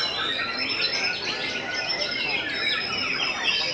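White-rumped shamas (murai batu) singing at once: a dense, unbroken tangle of fast whistles and chattering phrases from several birds.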